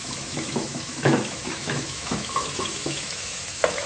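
Garlic-ginger paste frying in hot oil in a pot, a steady sizzle with scattered pops and crackles. There is a sharp click near the end.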